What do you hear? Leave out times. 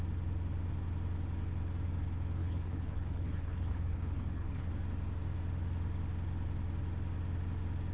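Hino Poncho small bus's four-cylinder diesel engine heard from inside the cabin. It runs unevenly as the bus slows.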